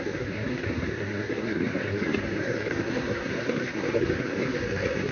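Water of a small stream running steadily, an even rushing noise with no breaks.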